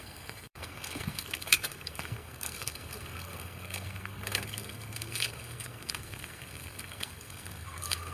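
Metal tongs clicking and scraping against a wire grill and the shrimp as grilled shrimp are turned over charcoal, with scattered sharp clicks and crackles. A rooster starts crowing near the end.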